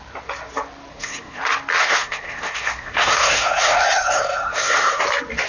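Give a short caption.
Plastic packaging and bubble wrap crinkling and rustling in irregular bursts as a parcel is unwrapped by hand.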